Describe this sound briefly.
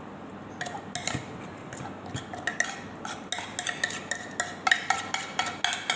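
A spoon scraping and tapping grated carrot off a ceramic plate into a stainless steel bowl.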